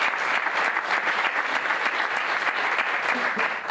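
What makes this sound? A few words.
applause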